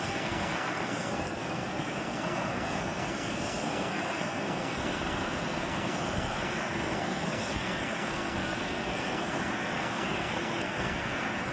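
Steady jet aircraft engine noise on an airport apron: an even, unchanging rush with a faint high whine in it.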